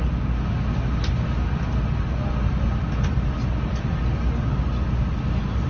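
Steady low rumble and hum inside a stationary 700 series Rail Star Shinkansen car, with a faint steady high whine and a couple of faint ticks.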